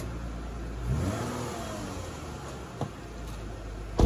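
Lexus IS250's 2.5-litre V6 idling through its stock muffler, given one short throttle blip about a second in that rises and then falls in pitch. A sharp thump near the end is the loudest sound.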